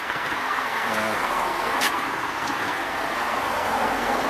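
Steady rush of road traffic passing.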